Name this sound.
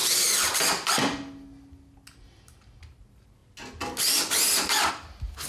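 cordless drill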